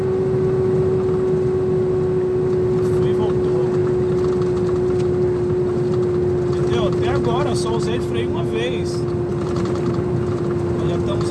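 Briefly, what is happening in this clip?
Iveco truck engine with its engine brake applied on a long downhill, a steady high whine over the engine's drone.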